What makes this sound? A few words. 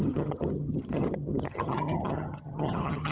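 water splashing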